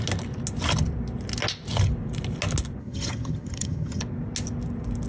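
Slime being squeezed and poked by hand, crackling and popping with scattered clicks and a few sharp snaps about one and a half, two and a half and four and a half seconds in.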